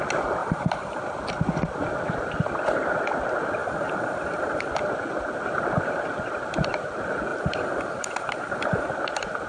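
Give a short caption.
Spinning reel being cranked to retrieve a lure on an ultralight casting rod, over a steady wash of sea water and wind. Scattered clicks and knocks from handling the rod and reel.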